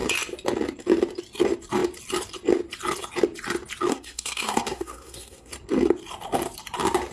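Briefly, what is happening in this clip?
Hard clear ice being bitten and chewed close to the microphone.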